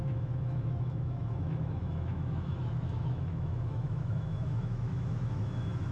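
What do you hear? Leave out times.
Steady low rumble of a tender boat's engine running alongside the ship.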